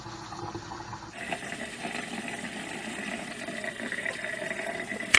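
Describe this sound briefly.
Water from a kitchen sink tap and pull-out sprayer running over soapy dreadlocks and splashing into a stainless steel sink, with a hiss that rises and falls as the spray is moved.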